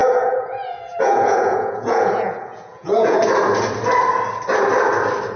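Dog barking: about five loud barks a second or more apart, each ringing on in the hard-walled kennel.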